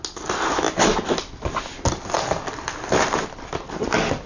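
Knife blade slitting the packing tape along a cardboard box's seam, then the tape and cardboard flaps crackling and tearing as the box is worked open, a run of short irregular scratches and crinkles.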